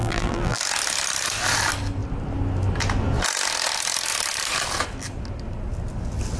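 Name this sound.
cordless ratchet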